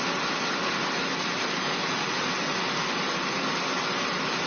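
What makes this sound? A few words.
food processor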